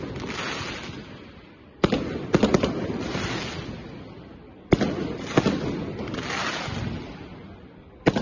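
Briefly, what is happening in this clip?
Aerial fireworks bursting overhead.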